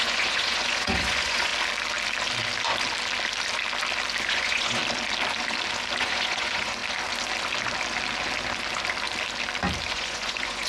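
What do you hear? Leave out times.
Spice-marinated fish pieces shallow-frying in hot oil in a metal pan.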